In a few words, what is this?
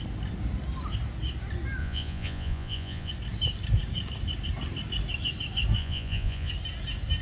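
animal call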